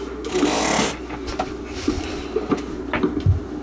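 A basketball being dribbled on a hard court, a bounce every half second or so, over a steady low hum, with a short burst of hiss about half a second in.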